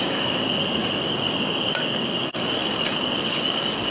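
A steady, high-pitched animal chorus, with a faint click at the start and a sharp click about two seconds in, and a brief drop in sound about halfway.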